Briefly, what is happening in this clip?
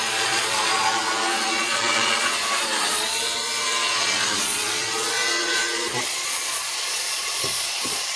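Cordless angle grinder cutting through a plastic oil container. The motor's pitch dips and recovers as the disc bites into the plastic.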